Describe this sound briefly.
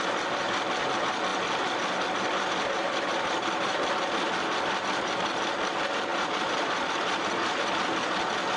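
SXA55 CNC H-beam bevelling machine cutting a bevel along the edge of a steel beam flange: steady machine noise with several held whining tones, unbroken and even.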